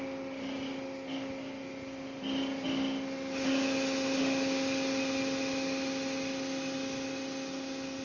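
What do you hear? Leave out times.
Hydraulic test bench running a remanufactured excavator final drive motor, its hub spinning. The sound is a steady machine whine over a hum.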